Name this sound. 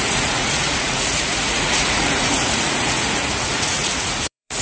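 rain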